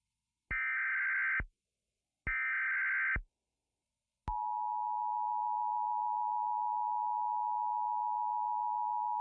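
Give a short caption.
Emergency Alert System broadcast tones.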